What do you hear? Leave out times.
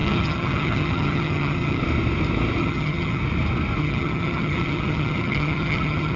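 Motocross bike engine running steadily at low speed, heard from a helmet-mounted camera, with some wind on the microphone.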